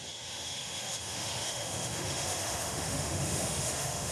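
Boeing E-3 Sentry AWACS jet rolling along the runway, the noise of its four turbofan engines growing steadily louder, with a faint steady whine over a low rumble.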